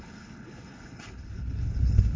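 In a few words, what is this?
microphone noise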